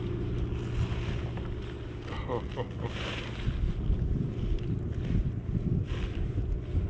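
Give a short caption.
Wind buffeting the microphone on open water, over a steady low hum for most of the stretch.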